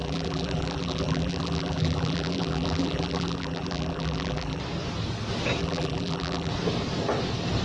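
Water running steadily out of a large plastic bottle into a water dispenser's tank, with one small knock about two seconds in.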